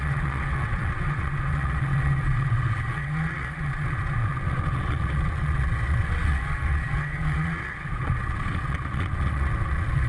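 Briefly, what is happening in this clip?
Snowmobile running at speed, its engine loud and steady, with the revs dipping and climbing again several times.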